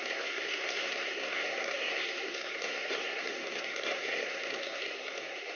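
Audience applauding at the end of a cobla's performance: a steady patter of many hands clapping that fades away near the end.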